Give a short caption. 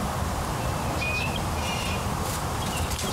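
Small birds chirping in short, frequent calls over a steady low outdoor rumble.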